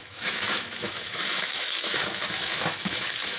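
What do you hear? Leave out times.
Bubble wrap and plastic packaging crinkling and crackling as it is handled and pulled off a folding table.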